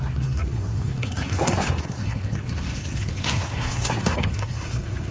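Distilled water pouring in a steady trickle into a plastic bottle of concentrated Dexcool coolant, filling it to a half-and-half mix.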